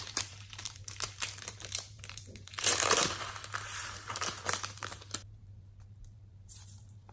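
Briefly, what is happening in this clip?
Plastic containers and toys being handled, and glitter and sequins being shaken out of a small plastic shaker onto slime in a glass tray, making crinkly rattling in several bursts with scattered clicks.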